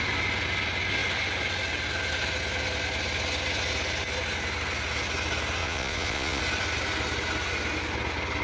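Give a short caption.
Band sawmill running steadily, its blade cutting through trembesi (rain tree) timber: a continuous machine drone with an even hiss of the blade in the wood.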